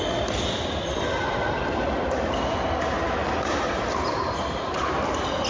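Pickleball paddle-and-ball hits echoing through a gym hall: sharp pops at an uneven pace, with short high squeaks and a steady background hubbub.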